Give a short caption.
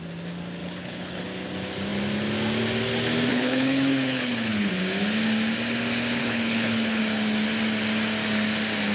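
Pro Stock pulling tractor's diesel engine at full throttle, pulling the weight-transfer sled.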